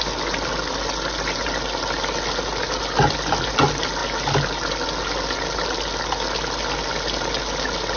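Pot of beef and broth simmering, a steady bubbling hiss, with three brief knocks about three to four seconds in.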